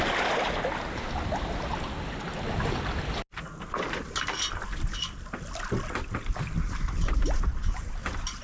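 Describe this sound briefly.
Sailboat rushing through the water in a building swell, with wind and wash making an even rush.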